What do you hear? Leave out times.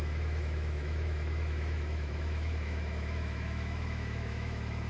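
Suzuki GSX1300R Hayabusa's inline-four idling steadily through a Yoshimura silencer.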